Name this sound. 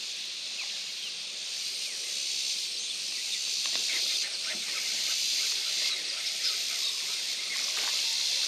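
splash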